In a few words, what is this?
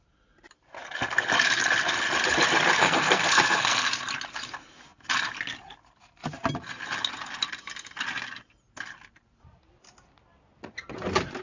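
bottle caps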